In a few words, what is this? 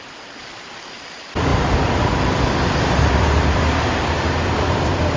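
motor vehicle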